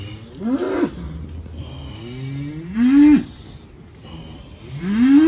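A calf bawls three times while its lanced abscess is pressed, each call rising in pitch, the last one the longest and loudest.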